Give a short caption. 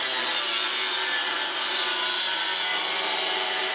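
Angle grinder with an abrasive cut-off wheel cutting through scrap steel plate.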